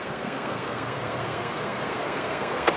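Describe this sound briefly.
Steady wash of sea water and wind around a small open boat, with a few faint knocks scattered through it.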